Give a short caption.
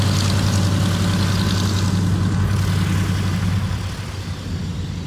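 Douglas DC-3's twin radial piston engines and propellers running as the airliner taxis past. The engine sound builds to its loudest as the plane comes close.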